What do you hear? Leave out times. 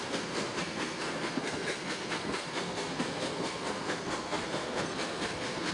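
Passenger coach of a moving train running along the track: a steady rush and rumble with fine rapid clicks from the wheels on the rails, heard at an open coach window.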